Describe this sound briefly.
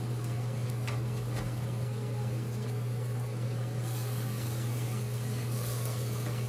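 Chicken curry sizzling in a pot as a wooden spoon stirs it.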